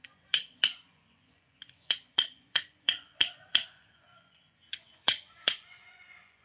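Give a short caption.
Small metal chainsaw parts and hand tools clicking and tapping together as they are handled, sharp clicks coming in quick runs of two to five.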